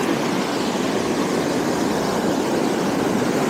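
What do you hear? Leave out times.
Sea surf washing steadily through the shallows.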